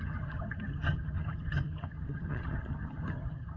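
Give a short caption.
Muffled underwater noise picked up by a snorkeler's camera: a low rumble with irregular bubbly pops and knocks.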